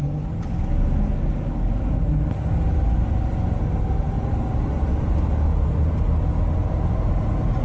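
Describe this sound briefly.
A Ford F250's 6.7L Power Stroke turbo-diesel V8, on a performance tune, pulling hard under full acceleration, heard from inside the cab.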